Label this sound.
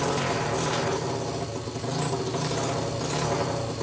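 dirt bike engine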